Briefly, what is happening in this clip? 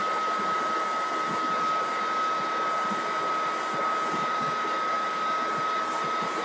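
Handheld hair dryer running steadily, a high whine over the rush of its airflow, drying freshly applied chalk ink on a cloth bib.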